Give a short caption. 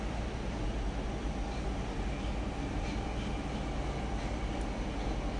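Tokyo Metro Marunouchi Line 02 series subway train running, heard from inside a passenger car.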